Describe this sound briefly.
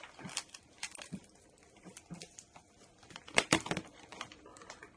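Clicks, taps and rustles of a handheld multimeter and its test leads being picked up and set down on a workbench.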